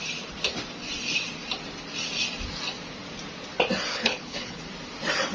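A scraper and metal rod scraping and knocking against a spouted iron pan as they push out hot sugar syrup for batasha drops. The strokes come in an uneven rhythm about every half second to a second, with a few sharper metal clicks, the loudest near the end.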